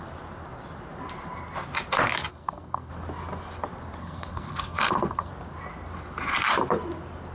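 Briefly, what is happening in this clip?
Kitchen knife scraping the skin off a carrot in quick, light strokes.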